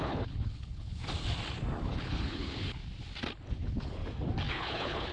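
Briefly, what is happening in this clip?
Wind buffeting an action camera's microphone while a snowboard slides and scrapes over packed snow, a loud, steady rush that changes character abruptly several times.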